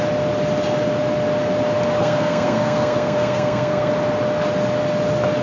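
Steady room noise: an even hiss with one constant mid-pitched hum running through it.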